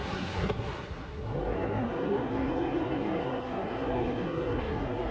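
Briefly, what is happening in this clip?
Tiller-steered outboard motor driving a small skiff, revving up and down several times as the throttle is worked through surf, over the rush of water and wind.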